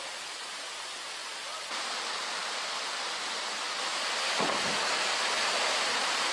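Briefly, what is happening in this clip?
Rochester Falls, a wide, low waterfall, pouring into its pool as an even rush of water. Its loudness steps up a couple of times and drops back again.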